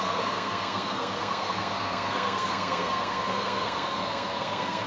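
Radio-controlled scale tipper truck driving loaded: a steady mechanical drone from its drive, with a constant whine over a low hum.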